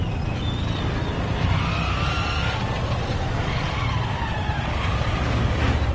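Busy street traffic: a steady low rumble of vehicle engines, with short faint higher tones scattered over it.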